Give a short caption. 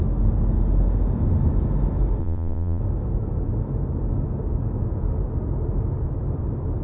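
Steady low road rumble heard inside an electric car's cabin at highway speed: tyre and road noise with no engine note.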